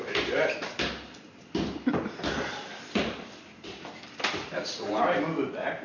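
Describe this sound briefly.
Indistinct voices talking in a room.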